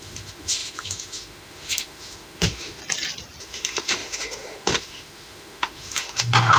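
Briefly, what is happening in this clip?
Pink slime being squeezed and kneaded by hand: scattered small sticky clicks and pops.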